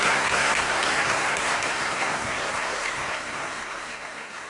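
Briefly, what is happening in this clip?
Audience applauding.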